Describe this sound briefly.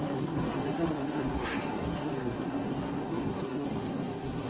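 Chemnitz Bahn tram-train rolling past at close range: a steady rumble of running gear on the rails with a regular low knocking from the wheels.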